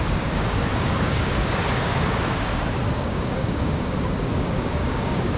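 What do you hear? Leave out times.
Waves breaking and washing through an artificial surf wave pool, with wind buffeting the microphone and a steady low hum under the first part.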